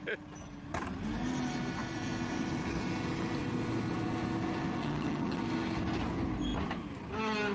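Rear-loader garbage truck's engine and hydraulics under load while the rear cart tipper raises a trash bin. About a second in, the engine speeds up to a steady whining hum. It holds there, then drops away shortly before the end.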